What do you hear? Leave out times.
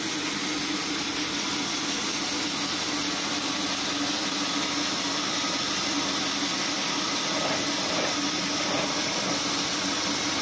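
Band sawmill running steadily, its blade cutting lengthwise through a teak log: a steady hum under a loud, even hiss.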